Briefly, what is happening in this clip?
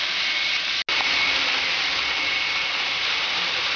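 Model trains running on a layout: a steady whir of small motors and wheels rolling on the rails, with a high whine over a low rumble.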